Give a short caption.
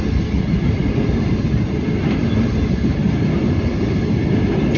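Loaded grain hopper wagons rolling past on the rails: a steady low rumble of wheels with faint clicks over the rail joints.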